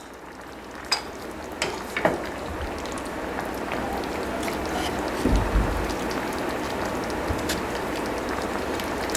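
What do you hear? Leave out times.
A pan of chicken pieces and vegetables simmering in broth with a steady bubbling hiss, while a spoon stirs through it and knocks against the pan now and then.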